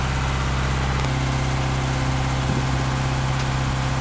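A sailboat's auxiliary engine running steadily under way, a low, even hum.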